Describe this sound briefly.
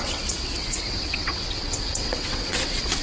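Shower water running and dripping faintly.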